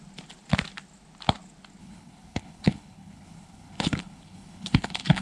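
Eurasian magpie pecking and tearing at a frozen hide on snow: irregular sharp taps, some single and some in quick clusters.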